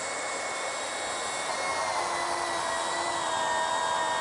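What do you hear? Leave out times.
Milwaukee M18 Fuel cordless track saw ripping 8/4 walnut at full cut depth on a regular XC 5.0 battery.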